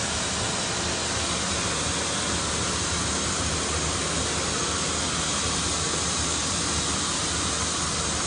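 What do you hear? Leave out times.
Steady, unbroken hiss of water escaping from a broken tank water heater, running at the same level throughout.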